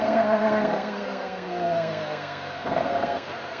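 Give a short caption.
IndyCar's twin-turbocharged V6 heard from the onboard camera, its pitch climbing under acceleration and dropping each time the throttle is lifted and it downshifts for corners, repeatedly through the lap.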